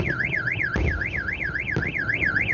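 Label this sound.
car alarm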